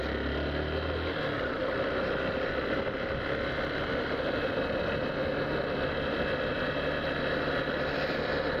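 Yamaha Factor 150's single-cylinder four-stroke engine running on the move, under a steady rush of wind and road noise. The engine's low hum drops away about a second in, and a steadier, higher hum sets in about halfway.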